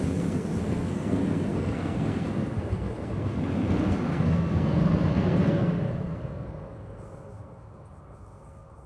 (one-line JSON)
{"title": "Heavy goods train 1meter away on the bridge, Vltavanů, Praha, Czechia - Heavy goods train 1meter away on the bridge", "date": "2022-06-14 13:11:00", "description": "The footpath on this bridge runs only a meter from the rail track, so passing trains feel extremely close. This one isn't moving so fast, but the vibrations in the bridge structure underfoot are still noticeable.", "latitude": "50.03", "longitude": "14.40", "altitude": "194", "timezone": "Europe/Prague"}